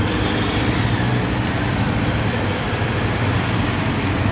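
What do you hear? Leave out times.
Several motorcycle engines running at low speed together, their notes rising and falling gently with the throttle during slow tight maneuvering.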